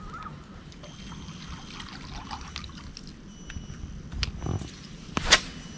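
Water dripping and trickling from a fishing lure being reeled to the bank and lifted out of the water, with a single sharp click about five and a half seconds in.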